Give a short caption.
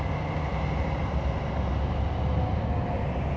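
Heavy articulated lorries passing one after another, their diesel engines running and tyres rumbling on the road, over continuous road traffic noise. The engine sound swells and fades as each lorry goes by.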